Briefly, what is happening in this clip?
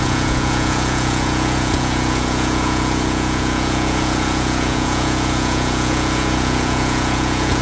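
An engine idling steadily with no change in speed, with a few light knocks over it.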